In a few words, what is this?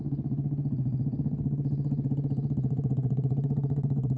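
motorcycle engine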